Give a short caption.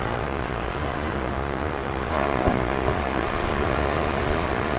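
Strong offshore wind buffeting the microphone over the steady rush of ocean surf.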